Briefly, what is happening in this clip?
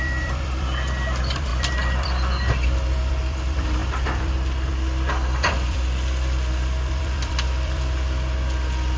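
Komatsu PC200 crawler excavator's diesel engine running.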